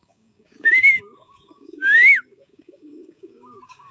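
Two short human whistles, the second rising and then dropping, a fancier's call to bring racing pigeons down off the roof and into the loft. Pigeons coo softly underneath.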